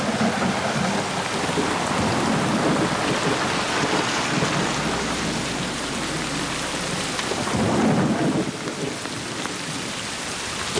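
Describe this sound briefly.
Heavy rain pouring down in a thunderstorm, with rolls of thunder swelling up through the downpour.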